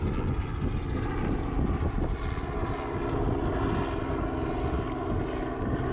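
Heavy wind rumble on the microphone, with a steady droning engine tone over it, clearest from about one and a half seconds in.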